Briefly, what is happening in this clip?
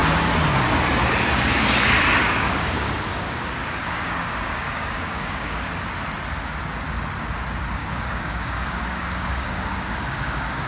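Steady road traffic noise from a multi-lane road.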